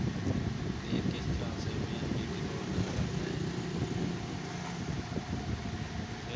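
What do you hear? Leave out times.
Steady engine and road noise of a small motor vehicle, heard from aboard as it drives along the street.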